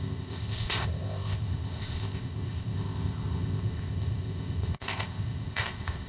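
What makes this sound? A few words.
knocking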